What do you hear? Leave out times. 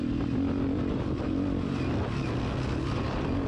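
Honda CRF250F's single-cylinder four-stroke engine running under way, heard from on the bike, with its pitch rising and falling a little as the throttle changes.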